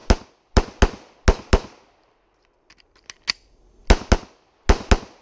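Semi-automatic pistol fired in three quick pairs of shots, then a pause of about two seconds with faint clicks of a magazine reload, then three more pairs of shots.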